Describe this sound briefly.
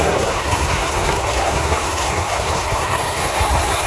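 Bicycle towing a dog trailer, rolling along a paved street: steady tyre and wheel noise with wind buffeting the microphone.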